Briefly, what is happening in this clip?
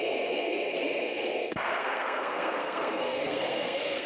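Steady rushing air and engine noise inside a fighter jet's cockpit in flight.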